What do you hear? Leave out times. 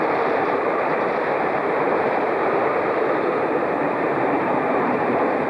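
InterCity passenger coaches rolling past on the rails, a steady, unbroken noise of wheels on track.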